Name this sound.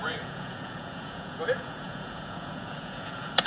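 practice field ambience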